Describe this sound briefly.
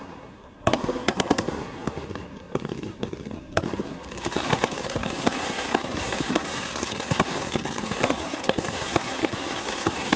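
Sky Thriller (Hercules 2) 107-shot firework cake firing.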